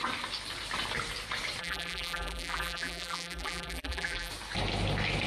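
Meatballs sizzling and crackling in hot oil in a frying pan as they are turned with metal tongs, with small clicks of the tongs against the pan.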